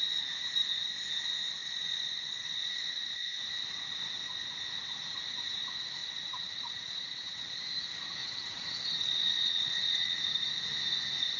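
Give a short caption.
Forest insects droning steadily at a high pitch.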